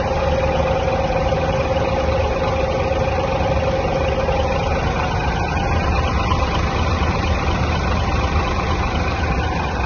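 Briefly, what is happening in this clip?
Scania diesel engine in the rear engine bay of a New Century coach, running steadily at idle, heard close up through the open engine hatch.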